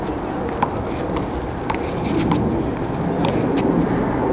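Handball rally on a one-wall court: about half a dozen sharp smacks of a hand striking the rubber ball and the ball hitting the concrete wall and pavement, the loudest about a second in, over steady background noise.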